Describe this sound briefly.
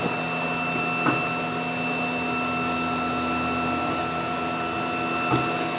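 3D printer carrying a 2.8 W diode laser module, running an image engraving.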